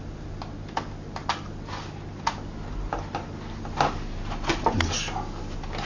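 Light, irregular clicks and crackles of a thin plastic RC car body shell being handled as a carbon-fibre reinforcement strip is pressed into place on it.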